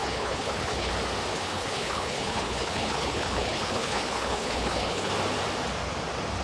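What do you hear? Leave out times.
Shallow mountain stream rushing over rocks.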